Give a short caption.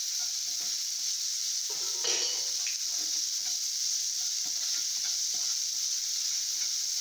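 Sliced onions frying in coconut oil with a steady sizzle.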